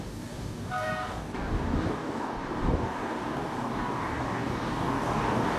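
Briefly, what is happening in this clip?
Street traffic ambience.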